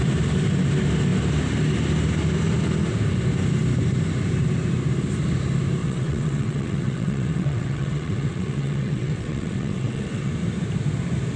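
Strong wind buffeting the microphone: a steady low rumble that eases a little over the last few seconds.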